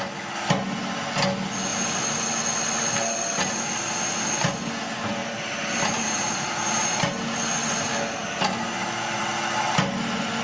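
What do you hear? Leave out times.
Anyang Y04-25 hydraulic open-die forging press running: its hydraulic pump motor hums steadily, and there are irregular metal knocks and clanks as a hot steel bar is drawn out between the dies. A high whine comes and goes at times.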